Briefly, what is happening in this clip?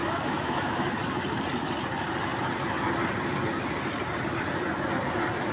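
A motor engine running steadily at an even speed.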